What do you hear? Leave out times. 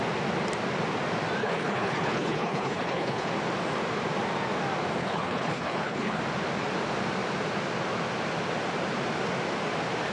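Ocean surf breaking on the beach: a steady wash of waves.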